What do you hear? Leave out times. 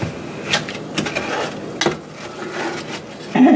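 A wooden spoon stirring a liquid mixture in an enamelled saucepan, knocking and scraping against the pan's sides and bottom in irregular clicks.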